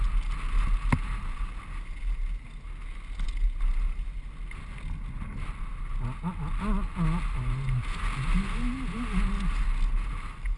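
Wind rushing over a helmet camera's microphone and tyres crunching on loose gravel as a mountain bike descends fast, with a couple of sharp knocks from bumps near the start.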